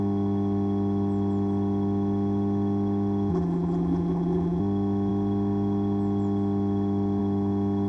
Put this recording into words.
recorded between a big transformer and a few mobile containers attached to the university building. you can hear the transformer on the left side and a hissing sound coming from the containers on the right side (roland r-07)